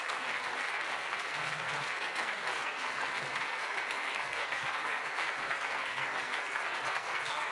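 Audience applauding steadily after a poetry reading, a dense clatter of many hands clapping.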